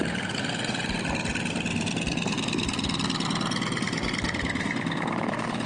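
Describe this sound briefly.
Radial engines of T-28 Trojan trainers running at taxi power as the aircraft roll past, a steady engine sound whose pitch slowly wavers up and down.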